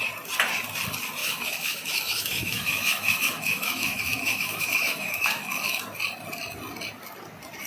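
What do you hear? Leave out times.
Metal spoon stirring detergent powder and water in a bowl, making a slime activator: rapid scraping of the spoon against the bowl, with a few short pauses.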